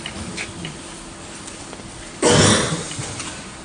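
A single short cough, sudden and then fading over about a second in the room's reverberation, about two and a half seconds in.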